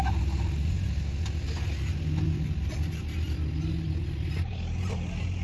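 Jeep engine running low and steady as it crawls along an off-road trail, with a deep rumble and a few faint knocks.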